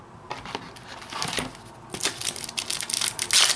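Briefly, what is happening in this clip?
Wrapper of a Topps Match Attax trading-card pack being torn open and crinkled by hand. It starts with a few faint crackles.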